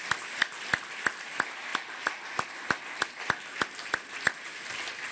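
Audience applause, with one person near the microphone clapping loudly and steadily at about three claps a second over the crowd's clapping. The near claps stop about four seconds in, and the crowd's applause goes on.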